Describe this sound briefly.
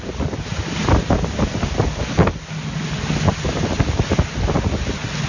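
Motorboat underway towing a tube: wind buffeting the microphone over the boat's steady engine hum and the rushing wash of its wake.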